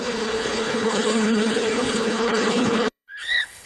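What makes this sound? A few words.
wasp, eagle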